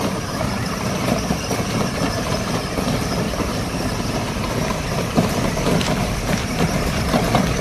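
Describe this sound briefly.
Battery-powered ride-on toy jeep driving through muddy puddles: a steady whir from its electric drive motors and gearboxes, mixed with the tyres splashing and sloshing through the water.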